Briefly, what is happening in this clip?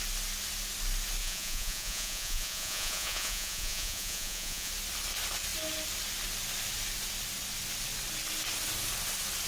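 Masala paste and potato-cauliflower frying in hot mustard oil in two kadhais on a gas stove, a steady sizzling hiss.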